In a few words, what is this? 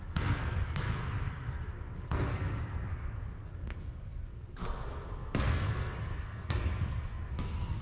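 basketball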